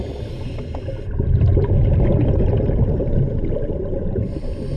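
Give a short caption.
Scuba diver breathing through a regulator underwater: a short hiss on each inhale.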